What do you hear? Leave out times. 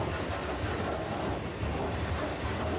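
Freight train of bogie hopper wagons rolling past, wheels clattering steadily on the rails over a continuous low rumble.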